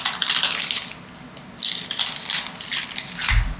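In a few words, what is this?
trading cards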